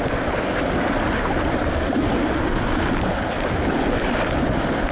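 Rushing white water around a kayak moving through rapids, a steady wash with small splashes and ticks of water on the hull.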